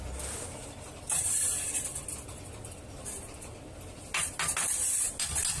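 Hammer tapping on the rusty metal housing of a small domestic water pump, making sharp metal-on-metal clinks. It seats the reassembled pump cover and its nuts. One strike comes about a second in, then a quick run of taps near the end.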